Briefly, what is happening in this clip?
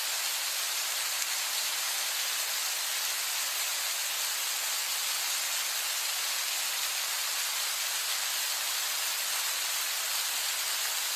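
Heavy rain pouring onto wet rock, a steady even hiss of falling and splashing water with no let-up.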